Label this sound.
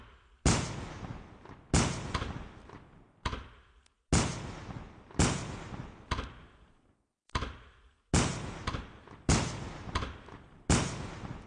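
fireworks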